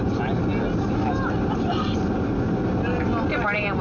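Loud, steady rumbling roar inside the cabin of a Boeing 737-400 during the landing rollout. It is engine, airflow and runway noise as the jet decelerates with its spoilers up. A voice over the public-address speaker starts near the end.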